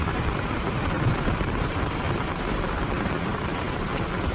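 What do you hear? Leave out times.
Heavy rain falling steadily on a paved lane and surrounding plants, an even hiss.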